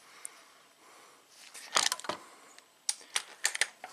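Light clicks and knocks of hands and tools being handled in an engine bay: a short cluster about two seconds in, then several separate sharp clicks near the end.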